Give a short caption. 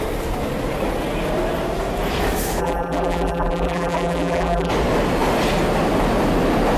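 R46 subway train pulling out of the station.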